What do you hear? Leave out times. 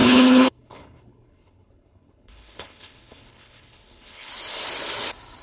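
A string of short kitchen sounds with gaps between them: liquid pouring, a thick sauce being stirred, and other handling noises.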